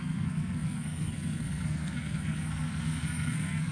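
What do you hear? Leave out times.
WD102 Pro rice combine harvester running steadily while cutting and threshing rice, an even engine drone.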